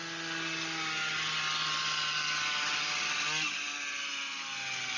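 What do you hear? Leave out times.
Tuned two-stroke Yamaha Jog scooter engine on a roller dyno.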